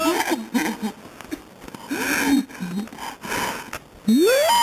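Women's voices laughing and shrieking in play, without words, ending in a loud rising shriek near the end.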